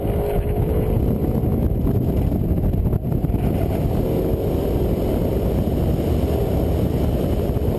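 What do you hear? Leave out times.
Subaru BRZ's 2.0-litre flat-four engine under hard driving on an autocross course, the revs rising and falling as it accelerates, shifts and slows between cones.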